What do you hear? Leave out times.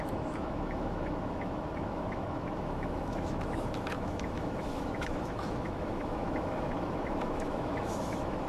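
Steady rumble of a vehicle heard from inside the cabin.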